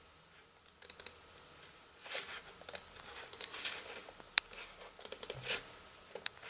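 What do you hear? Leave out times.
Sharp clicks from a Samsung Ativ Book 2 laptop being operated, scattered irregularly, several in quick pairs like double-clicks.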